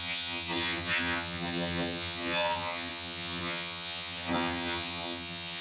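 Sliced onions sizzling in hot ghee in a large aluminium pot, a steady frying hiss, while a metal spoon stirs them, with a few clinks against the pot.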